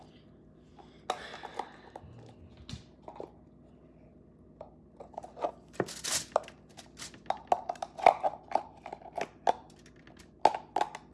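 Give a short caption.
Slime being squished and pulled apart by hand on a foil-lined tray: a long irregular run of small sticky clicks and pops.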